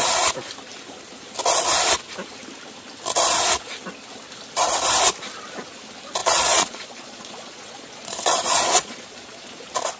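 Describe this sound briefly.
A large knife slicing a banana stem into thin rounds.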